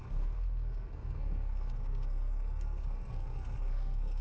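Truck engine running steadily with a low drone, heard from inside the cab as the truck pulls away.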